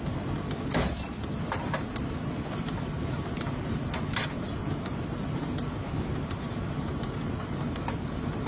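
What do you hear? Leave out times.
Forging hammer striking a red-hot metal billet in its multi-impression dies.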